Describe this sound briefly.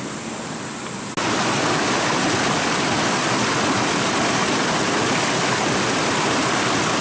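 Rushing water of a rocky stream and small waterfall, a steady noise.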